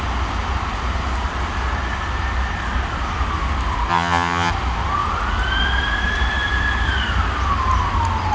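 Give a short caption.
A siren wailing, its pitch sweeping slowly up and down.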